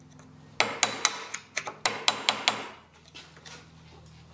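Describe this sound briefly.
Hammer tapping a screwdriver against a stuck circlip in a universal joint clamped in a steel vise, driving it loose.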